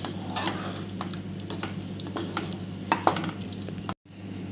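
Spatula stirring and scraping thick paneer masala gravy around a non-stick wok, with a soft simmering sizzle under a steady low hum. A louder scrape comes a little after three seconds in, and the sound cuts out for an instant near the end.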